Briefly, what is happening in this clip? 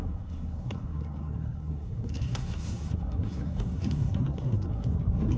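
Car engine running and tyre noise heard from inside the cabin while driving slowly over a rough dirt track, with a few short knocks and rattles.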